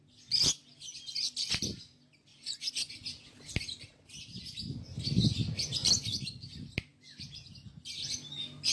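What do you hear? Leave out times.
Male blue masked lovebird singing.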